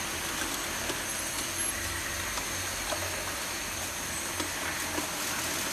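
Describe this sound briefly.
Rotary multi-hopper bottle-filling machine running with a steady mechanical hum, with a few sharp clicks at uneven intervals.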